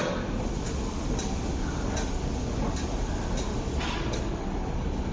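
Steady hum of a stationary MTR MLR electric train, with a sharp knock just after the start as one of its sliding carriage doors shuts, and fainter clicks repeating every second or so.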